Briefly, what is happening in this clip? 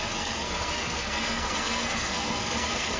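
Aquarium filter running: a steady trickle and wash of circulating water with a faint constant hum.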